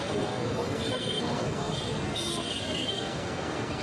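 Crowd of people talking over one another, with road traffic running in the background and a few short high-pitched tones.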